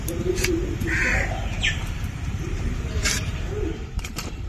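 A single bird call about a second in, over a low steady rumble, with scattered light clicks and knocks.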